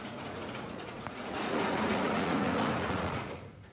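Vertical sliding lecture-hall blackboard panels being pushed along their frame: a steady rolling rumble that swells about halfway through and fades away near the end.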